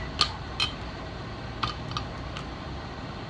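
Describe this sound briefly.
Eating and food-handling sounds: scattered light clicks and taps as food is picked by hand from a glass baking dish of mussels, crab and corn, with a few soft mouth smacks between them.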